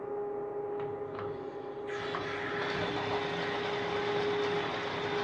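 Small electric water pump humming steadily as it drives a continuous flush through a miniature clay toilet with a concealed siphon jet, water swirling and rushing in the bowl. About two seconds in, the rush of water grows louder.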